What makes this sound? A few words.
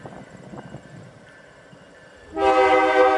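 train horn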